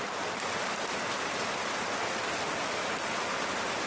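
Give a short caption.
Shallow mountain creek rushing steadily over rocks.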